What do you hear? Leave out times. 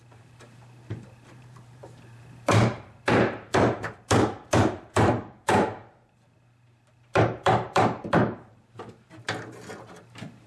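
Hammer driving the nails of carpet tack strips into wooden stair treads.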